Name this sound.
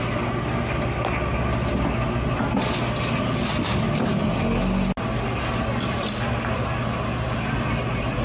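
cast-iron mold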